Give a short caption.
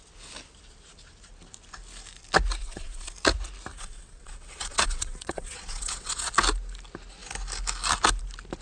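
Hook knife carving out the bowl of a wooden kuksa cup: irregular scraping cuts that shave curls of wood from the hollow, coming in quick runs with short pauses between.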